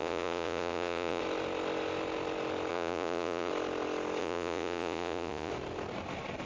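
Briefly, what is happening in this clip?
Racing kart engine heard on board at full throttle.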